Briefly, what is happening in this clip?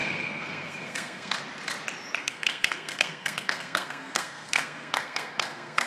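Rink crowd noise.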